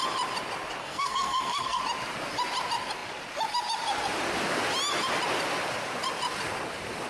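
Sea waves washing onto a beach, with clusters of short, high bird calls over the surf; the sound fades down near the end.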